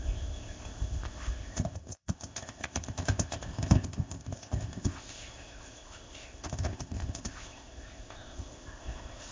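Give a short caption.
Typing on a computer keyboard in quick irregular bursts: keys clicking, with low thuds from the keystrokes.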